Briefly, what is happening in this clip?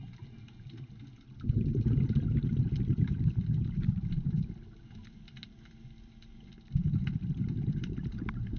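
Scuba diver's exhalations through the regulator heard underwater.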